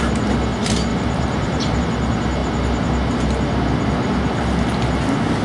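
Steady low background rumble with a faint click about a second in.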